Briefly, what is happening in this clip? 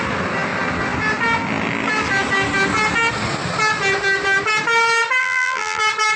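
Bus 'telolet' horn: a multi-tone air horn playing a quick tune of stepped notes.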